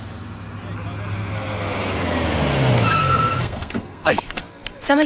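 A car drives up, its engine and tyre noise growing louder, then slows with a falling engine note and stops with a brief squeal about three seconds in. A few sharp knocks follow near the end.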